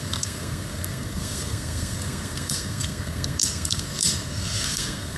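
Mahjong tiles clicking against each other and the table as players draw and discard: one sharp click about two and a half seconds in, a quick run of three clicks a second later, and a lighter one after.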